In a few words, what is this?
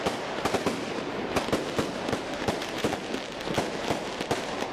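fireworks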